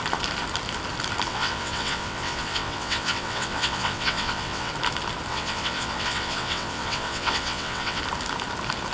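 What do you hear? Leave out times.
Dense, steady underwater crackling and clicking on the seabed, heard through a sealed GoPro Hero 3 housing, with several faint steady high tones underneath.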